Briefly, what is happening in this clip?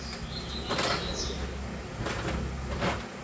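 Scattered plastic clicks and knocks from a small folding cordless screwdriver being picked up and handled, about six separate knocks with no motor running.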